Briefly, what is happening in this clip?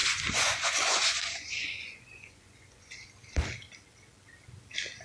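Rustling of a polyester fabric pouch being handled and turned over, in two spells with a single sharp click between them.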